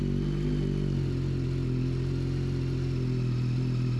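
2022 Yamaha MT-09 SP's 890 cc inline three-cylinder engine idling steadily just after start-up, run on fresh oil to circulate it before the oil level is checked.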